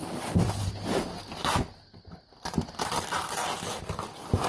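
Sealed foil-and-paper moisture-proof wrapping being ripped open and crinkled by hand: irregular tearing and rustling, with a sharp knock about half a second in and a brief pause near the middle.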